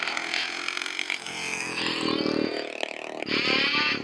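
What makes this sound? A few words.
motorized bicycle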